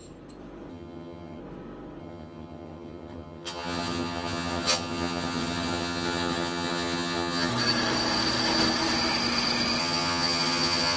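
Small horizontal metal-cutting band saw starting suddenly about three and a half seconds in and running steadily, its motor and blade giving a steady hum, with a single sharp click a second later and a high whine joining near the middle.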